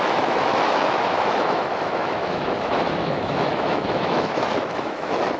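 Steady rushing noise of a 4x4 driving along a snow-covered road, mixed with wind buffeting the microphone, easing slightly near the end.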